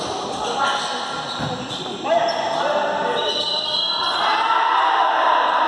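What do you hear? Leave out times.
Futsal being played on an indoor court: sharp thuds of the ball being kicked and bouncing, with players' and onlookers' shouts ringing in the large hall.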